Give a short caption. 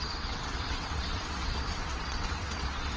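Nature ambience.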